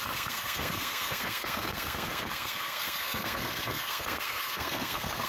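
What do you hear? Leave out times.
Express train running at speed, heard from the side of a moving passenger coach: a steady rush of wind with rumbling wheel and track noise.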